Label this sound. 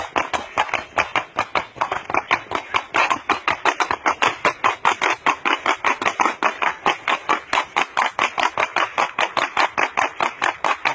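horse hooves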